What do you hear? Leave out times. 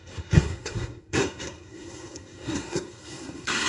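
Tractor tire and steel rim being handled by hand: irregular knocks and thumps.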